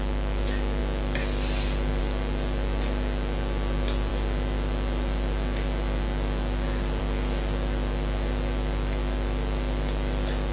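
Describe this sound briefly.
Steady electrical mains hum with many evenly spaced overtones, with a few faint clicks here and there.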